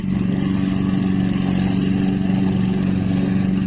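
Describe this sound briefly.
Four-stroke petrol engine of a tracked remote-control robotic lawn mower running steadily as the mower crawls across grass.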